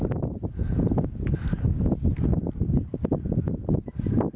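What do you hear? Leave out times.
Wind buffeting the camera microphone in uneven gusts, a rumbling noise that rises and falls throughout.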